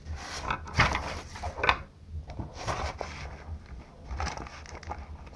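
Handling sounds of a sheet of paper and a pen being picked up and moved on a table, with a few light knocks about one and two seconds in and again near the end.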